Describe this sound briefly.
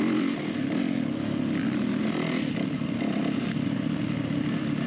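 Yamaha WR450F single-cylinder four-stroke dirt bike engine running under way, heard from on the bike.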